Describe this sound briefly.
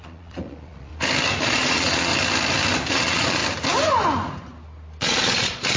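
Impact wrench running in bursts to loosen the U-bolt nuts.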